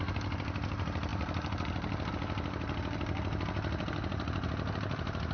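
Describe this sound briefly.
A small engine running steadily at low revs with a fast, even pulse.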